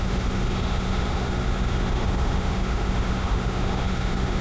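Steady low droning hum that does not change.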